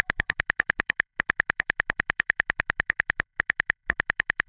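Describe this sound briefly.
Smartphone on-screen keyboard clicks.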